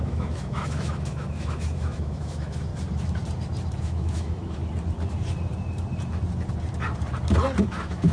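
A dog panting steadily, with a few faint clicks.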